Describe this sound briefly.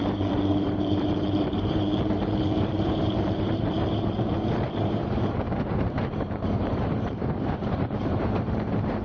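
An engine running steadily under a loud, continuous rush of wind or water noise.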